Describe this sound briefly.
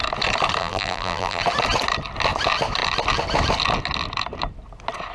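Airsoft electric rifles firing rapid full-auto bursts, a buzzing gearbox whine with fast clicks.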